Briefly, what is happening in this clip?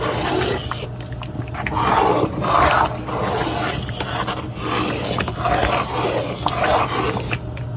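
Thick sweet pongal of rice, mung dal and dates bubbling and plopping in a pot as it is stirred with a metal spoon, over a steady low hum.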